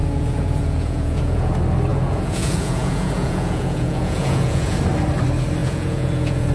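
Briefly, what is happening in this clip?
Kato hydraulic excavator's diesel engine running under load as the boom and bucket work, its drone shifting in pitch as the hydraulics pull. The bucket splashes as it scoops mud out of the water.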